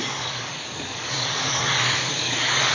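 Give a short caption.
MF338M book vacuum cleaner running steadily with a flat brush nozzle drawn across the tops of books.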